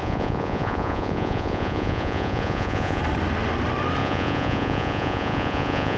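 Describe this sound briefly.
Paramotor trike's engine and propeller in flight, with a steady rush of wind.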